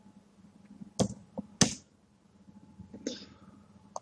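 A few separate keystrokes on a computer keyboard, with three close together near the middle and a light tick near the end.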